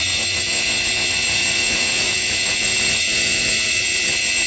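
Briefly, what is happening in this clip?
Darex end mill sharpener grinding the primary cutting edge on the flutes of an end mill.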